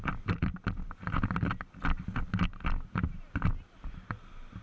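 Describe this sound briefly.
Riding noise from a Royal Enfield Thunderbird 350 on the move: wind buffeting the on-bike camera's microphone with dense, irregular crackling over the engine's low rumble.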